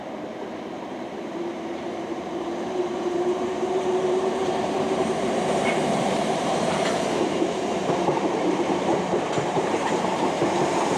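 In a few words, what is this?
train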